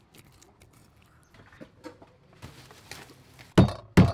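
Food being prepared on a wooden chopping board: light scraping and clicking as a fish is handled and scaled, then two heavy thuds close together near the end.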